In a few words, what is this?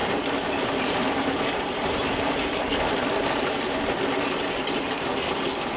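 RC bulldozer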